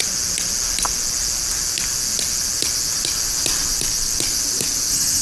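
Tent pegs being hammered into the ground: sharp taps at about two and a half a second, three in a row and then, after a short pause, eight more. Underneath, insects keep up a steady high-pitched drone.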